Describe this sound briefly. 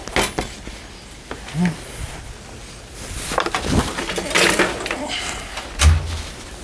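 Scattered light clicks and knocks of kitchen utensils against bowls and a pan on a work counter.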